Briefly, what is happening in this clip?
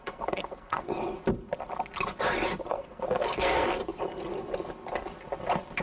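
Close-miked eating sounds: wet chewing and slurping with many small clicks and smacks.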